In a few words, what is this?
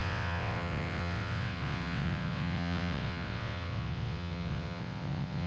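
snowmobile engine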